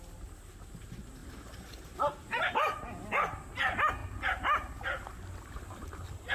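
A dog barking: a quick run of about eight short barks over roughly three seconds, then two more near the end.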